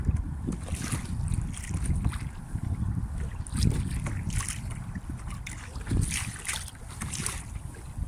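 Wind buffeting the microphone with a steady low rumble, while small waves splash and lap against a plastic sea kayak's hull in short, irregular splashes about once a second.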